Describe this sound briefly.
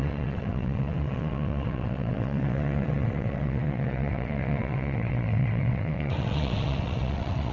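Motorboat engines running on the river, a low steady rumble over a haze of water noise.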